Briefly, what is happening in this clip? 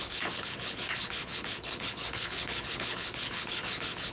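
MPOWER FastTrack Mk2 chisel sharpener.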